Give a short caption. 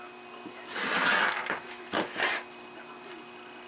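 Handling noise of a plastic CRT cable socket housing.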